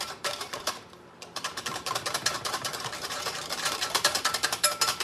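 Wire whisk beating rapidly against a glass mixing bowl: a fast run of clicks and scrapes that pauses briefly, then comes back faster and louder about a second in.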